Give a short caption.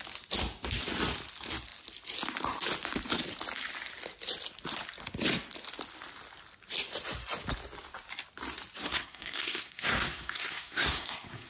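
Hands kneading, squeezing and folding a large batch of glossy slime mixed with clay and glitter, giving irregular sticky squishing and crackling.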